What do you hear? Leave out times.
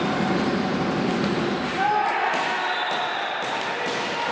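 Indoor hockey play in a large, echoing sports hall: repeated knocks of sticks and ball on the wooden floor, mixed with players' and spectators' voices calling out.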